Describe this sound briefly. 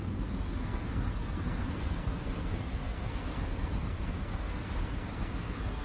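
Steady rushing noise with a heavy low rumble.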